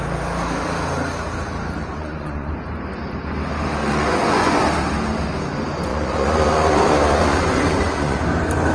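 Road traffic passing close by: a steady low engine-and-tyre noise that swells louder as vehicles go past, about four seconds in and again around seven seconds.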